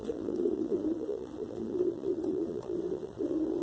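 Several homing pigeons cooing at once, their low coos overlapping continuously.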